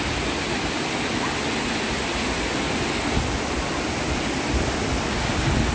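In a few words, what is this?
waterfall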